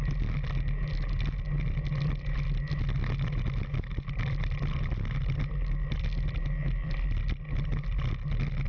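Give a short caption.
Loud, steady low rumble from a handlebar-mounted GoPro Hero2 on an Orange Five mountain bike riding rough, rocky trail: wind buffeting the camera and trail vibration shaking through the bars and the camera housing.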